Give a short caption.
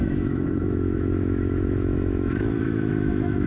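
Pit bike's small single-cylinder engine running under way, its pitch rising and falling with the throttle.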